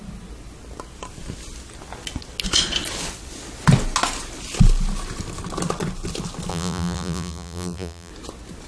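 Tabletop handling sounds: a glass skillet lid is set down with a few clatters and one heavy thump near the middle. Soft rustling and light patter follow as chopped green onions are shaken out of a plastic cup onto melted cheese.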